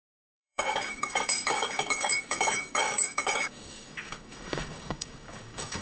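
A metal teaspoon stirring tea in a ceramic mug, clinking rapidly against the sides for about three seconds; the clinking starts abruptly under a second in. Softer knocks follow as the mugs are picked up.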